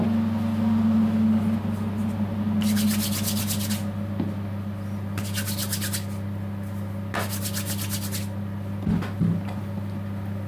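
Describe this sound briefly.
Hands rolling small pieces of potato dough against a flour-dusted wooden pastry board to shape nudli.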